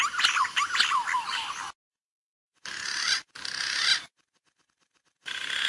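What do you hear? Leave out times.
Recorded punai (green pigeon) calls played as a bird lure.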